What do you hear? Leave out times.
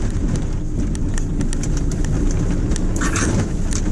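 A 4x4's engine running steadily, heard from inside the cabin, with frequent short knocks and rattles as the vehicle jolts over a rough, snow-covered track.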